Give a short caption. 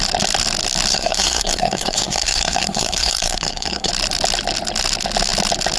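Bicycle rolling over a gravel forest track: a steady crunch of tyres on loose gravel with small knocks and rattles, picked up by a camera mounted on the handlebars.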